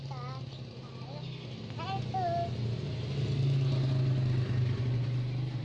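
A motor vehicle engine running steadily as a low hum, growing louder over the first three seconds and then holding, with a few short high-pitched child's vocal sounds over it in the first half.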